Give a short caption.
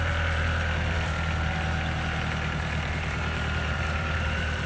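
Enclosed engine of a custom-built HydroClean unit running steadily at idle on its test run.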